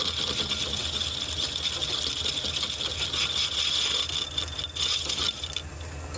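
Lorch lathe running with a boring bar cutting into a spinning steel plate: a rattly, scraping cut with a steady high ring, stopping near the end. The tool is not cutting cleanly and feels like it is rubbing, despite apparent clearance.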